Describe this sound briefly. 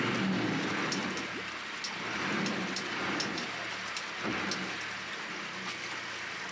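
Small passenger boat's engine running steadily.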